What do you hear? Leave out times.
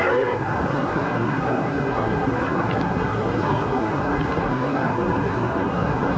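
Steady city traffic noise of scooters, motorbikes and cars, heard from a moving vehicle.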